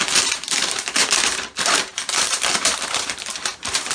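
A clear cellophane gift bag crinkling and crackling unevenly as it is handled around a mug inside it.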